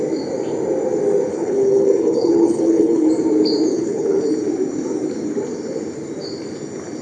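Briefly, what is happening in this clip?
Rainforest ambience.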